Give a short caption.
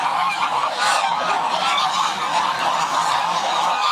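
A large flock of domestic geese honking continuously, many calls overlapping at once.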